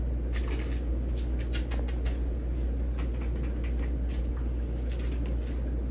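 Light, irregular scratchy rustles and clicks from a corgi puppy with a crumpled paper ball, thickest in the first couple of seconds, over a steady low hum.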